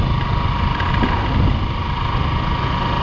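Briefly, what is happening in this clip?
Small motorcycle engine running at a steady cruise, with a constant low rumble and wind buffeting the microphone.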